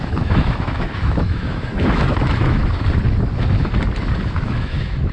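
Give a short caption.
Wind buffeting a handlebar action camera's microphone as a mountain bike rolls fast over a dirt trail, with tyre noise and a steady scatter of clicks and rattles from the bike over the bumps.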